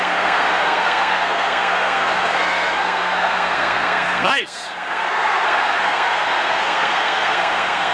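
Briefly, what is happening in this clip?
Hockey arena crowd noise during play, a steady murmur of many voices heard through an old broadcast recording with a constant low hum.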